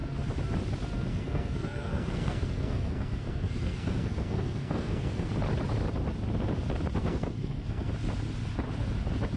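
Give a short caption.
Motorboat running at speed, its engine droning low and steady under heavy wind buffeting on the microphone and water rushing and splashing past the hull.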